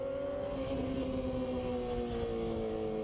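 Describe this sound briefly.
Kawasaki ZX-10R inline-four sport-bike engine heard from on board at racing pace. Its pitch climbs as it accelerates and drops as it slows, several times over.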